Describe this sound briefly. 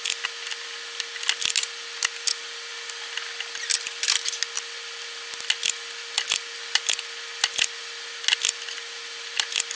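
Hands working on a salvaged ATX power supply circuit board and small tools on a workbench mat: scattered clicks, taps and knocks as the board is handled and parts are pulled off and set down.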